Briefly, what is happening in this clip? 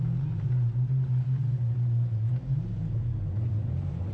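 Racing jet skis' engines droning and wavering in pitch offshore, over wind and surf.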